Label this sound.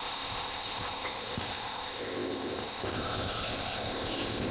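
insects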